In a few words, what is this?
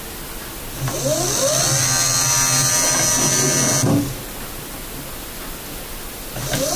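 window motor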